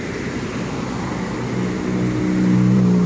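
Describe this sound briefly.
Motorcycle ride: engine running under wind and road noise.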